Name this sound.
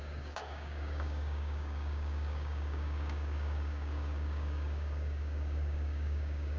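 machine hum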